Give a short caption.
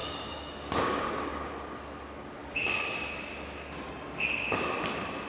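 Badminton rackets hitting a shuttlecock back and forth in a rally.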